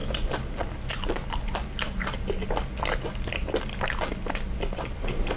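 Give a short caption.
Crunching bites and chewing of crispy deep-fried lotus root patties: a dense run of sharp crunches as the fried crust breaks between the teeth.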